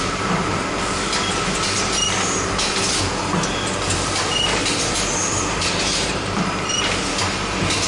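HM-ZD240 automatic rigid box making machine running: a steady clatter of its moving parts, with sharp clacks repeating every half second or so over a steady low hum.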